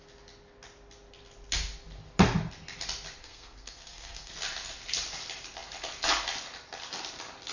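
Foil trading-card pack being torn open, the wrapper crinkling and crackling as it is pulled apart, with two sharp knocks about one and a half seconds in.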